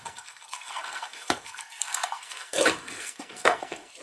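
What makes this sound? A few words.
running tap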